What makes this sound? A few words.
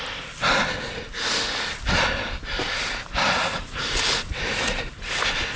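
breathing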